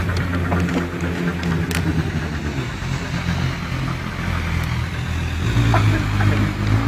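Motor vehicle engine idling, a steady low rumble, with a sharp click about two seconds in.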